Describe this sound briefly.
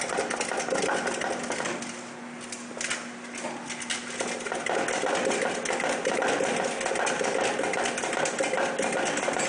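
Black-tailed prairie dog running in a plastic exercise wheel: a fast, continuous plastic rattle and clatter of the spinning wheel and scrabbling claws. It comes in long spells.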